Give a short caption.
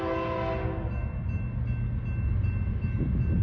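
Locomotive air horn sounding a chord of several notes in two long blasts.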